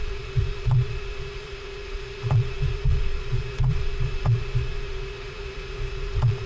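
Computer mouse clicking and handling while panning a map on screen: faint, scattered clicks with soft low knocks, about half a dozen, over a steady low electrical hum.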